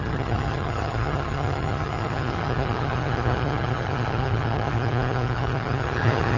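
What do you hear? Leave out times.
A self-loading concrete mixer's diesel engine runs steadily while its rotating drum tips out wet concrete.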